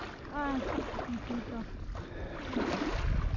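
Wind buffeting the microphone, with a faint voice about half a second in and a short rush of hissing noise about two and a half seconds in.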